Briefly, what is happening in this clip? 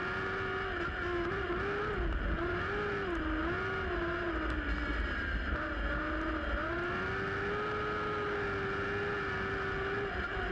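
Compact speedcar's engine heard from on board while racing on a dirt speedway, loud and steady.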